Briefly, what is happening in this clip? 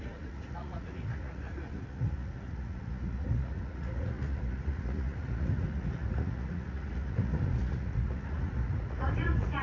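Keio Line electric train heard from just behind the driver's cab: a steady low rumble of wheels and running gear as it pulls away and gathers speed.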